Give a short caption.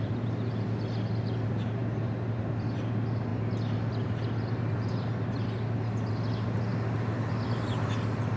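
Outdoor background of a steady low hum and road noise from distant traffic, with small birds chirping on and off throughout.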